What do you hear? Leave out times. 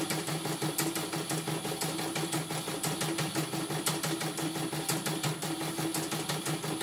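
CNY E900 computerized embroidery machine stitching a design: a steady, fast needle rhythm.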